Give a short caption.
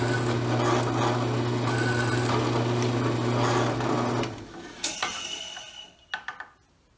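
Drill press running with a twist bit boring into a wooden pen blank.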